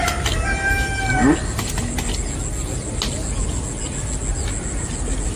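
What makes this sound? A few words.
rooster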